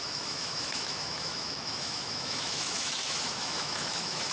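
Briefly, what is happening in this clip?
Forest ambience: a steady high insect buzz, with scattered sharp rustles and crackles of leaves and branches.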